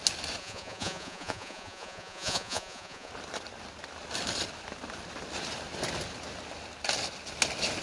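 Leafy salal stems being picked by hand: irregular sharp snaps and crackly rustling of leaves and branches, a few strokes a second at times, over a steady background hiss of rain.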